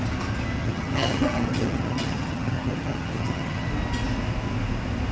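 Steady low rumble of restaurant background noise, with a few light clicks and clinks about half a second in and again shortly after.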